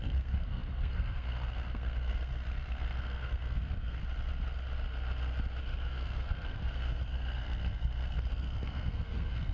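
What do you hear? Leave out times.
1956 International B-250 tractor's four-cylinder diesel engine running steadily under load while pulling a two-furrow reversible plough through the ground.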